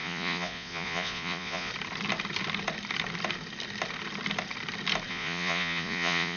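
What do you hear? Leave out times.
Wooden spinning wheel turning as wool is spun.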